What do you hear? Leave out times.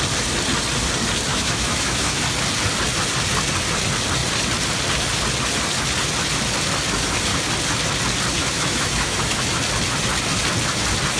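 Super Cone SP500 cone crusher running at about 800 rpm while crushing a feed of rock: a loud, steady mechanical din with a dense, grainy rattle of stones.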